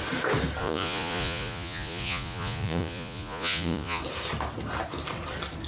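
Wet smacking, squelching and chewing of two people eating goat meat and fufu in sticky ogbono soup with their bare hands, with irregular sharp smacks of lips and fingers.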